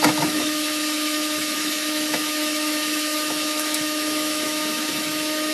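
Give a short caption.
A steady electric hum runs throughout while a steel truck wheel is hung on its hub and the lug nuts are threaded on by hand.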